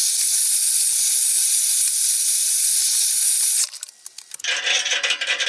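Handheld gas torch flame hissing steadily while sweat-soldering a copper pipe into a brass ball valve, cutting off about three and a half seconds in. A shorter, rougher noise follows about a second later.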